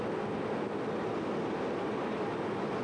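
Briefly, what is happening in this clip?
Steady rushing flight-deck noise of a Boeing 747-217B in flight, airflow and engine noise with a constant low hum under it.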